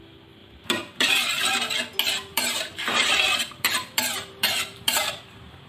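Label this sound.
pouring water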